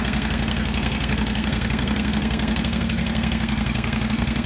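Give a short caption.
Stock exhaust of a 2019 Can-Am Outlander 570 XMR ATV with its Rotax 570 V-twin running steadily.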